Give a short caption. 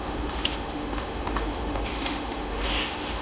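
Comic-book pages being handled and turned by hand: scattered short paper crinkles and rustles.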